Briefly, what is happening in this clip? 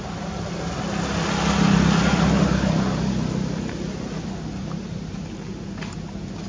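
A motorbike passing on the road.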